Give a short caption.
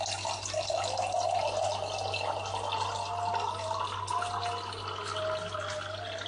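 Watermelon juice splashing and sloshing in a glass as a spoon stirs it, with small clicks against the glass.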